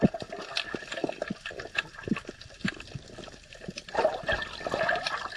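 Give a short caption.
Underwater sound picked up through a GoPro's waterproof housing.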